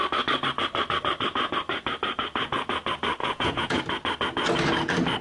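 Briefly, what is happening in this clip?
Helicopter in flight.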